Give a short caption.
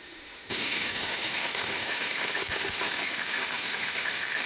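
Chicken pieces and peas sizzling as they fry in oil in a metal pot, with a metal slotted spatula scraping and clinking against the pot as they are stirred.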